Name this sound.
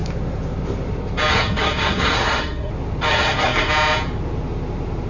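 buzzer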